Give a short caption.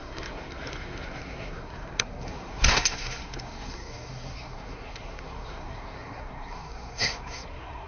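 A baitcasting rod and reel cast that catches on something behind the angler.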